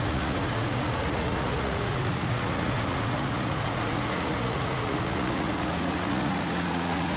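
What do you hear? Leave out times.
An engine running steadily and loudly, a constant low hum over a rushing noise that does not let up.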